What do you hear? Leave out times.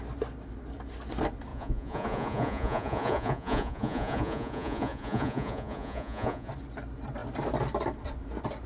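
Trading-card packs, foil wrappers and cardboard boxes being rummaged through by hand: irregular rustles and light clicks over a low steady hum.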